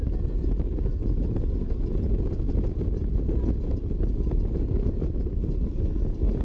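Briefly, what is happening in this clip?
Motorcycle cruising at highway speed, heard from a camera mounted on the bike: a steady, loud rush of wind and engine noise.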